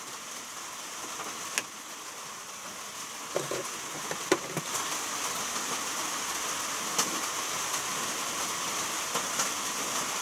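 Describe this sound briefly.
Occasional sharp plastic clicks as a car's roof grab handle and its trim covers are pressed back into place, over a steady hiss.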